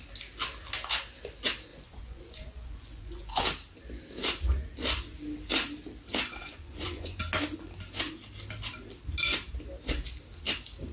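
Close-up chewing of crisp raw vegetables, with irregular crunches several times a second and one louder click about nine seconds in.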